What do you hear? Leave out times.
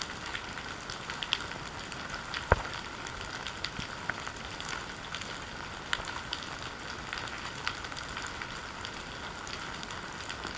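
Underwater background crackle on the seabed: a steady fizz of many tiny clicks and ticks.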